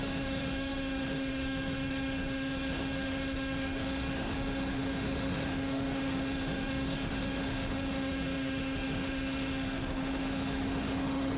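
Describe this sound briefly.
Motor and propeller of a radio-controlled model plane, heard through its onboard camera's microphone: a loud, steady hum at one pitch over a rush of air noise.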